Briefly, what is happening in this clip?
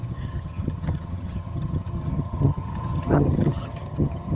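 Four-wheel pedal car rolling over pavement.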